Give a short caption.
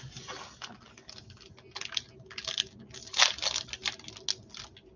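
Foil trading-card pack wrappers crinkling and tearing open, and cards being shuffled and slid in gloved hands, in irregular rustles and clicks.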